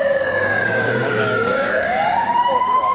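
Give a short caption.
Siren on a Land Rover course car: a fast yelp.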